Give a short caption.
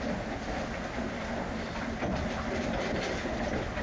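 A horse eating hay in a stall while gloved hands pick through its tail: steady rustling and crunching, with a few louder knocks.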